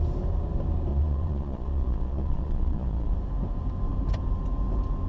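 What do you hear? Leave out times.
Car driving on a wet road, heard from inside the cabin: a steady low rumble of engine and tyres, with a few sharp clicks scattered through it.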